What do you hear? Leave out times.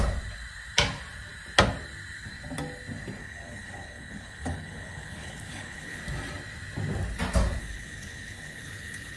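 Diced raw potatoes and carrots scraped off a cutting board into a stainless steel saucepan.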